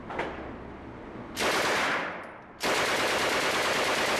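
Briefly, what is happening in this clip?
Port Said 9mm submachine gun, the Egyptian copy of the Swedish K m/45, firing two full-auto bursts from its open bolt inside an indoor range.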